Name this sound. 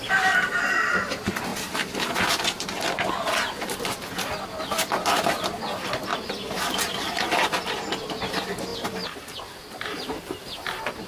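rooster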